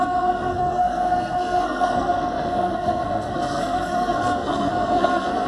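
Norfolk Southern diesel freight locomotive's air horn sounding one long, steady, held chord over the rumble of the train.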